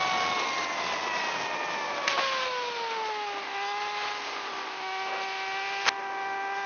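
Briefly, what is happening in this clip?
2007 Suzuki GSX-R 750's inline-four engine at highway speed, with heavy wind rush on the bike-mounted microphone.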